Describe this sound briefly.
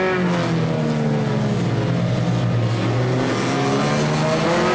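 VVL-swapped Nissan Sentra SE-R four-cylinder racing engine, heard from inside the car under hard driving.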